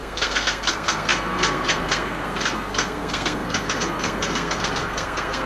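Typewriter keys clacking in quick, irregular runs of about five or six strokes a second, with a short pause around the middle, over a steady background hiss.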